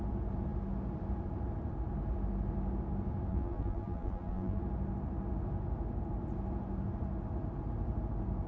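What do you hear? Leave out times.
Car driving at steady highway speed, heard from inside the cabin: constant road and tyre noise with a steady low hum.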